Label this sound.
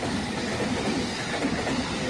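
train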